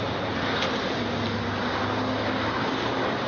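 A motor runs steadily with a low hum, with one sharp click about a second in.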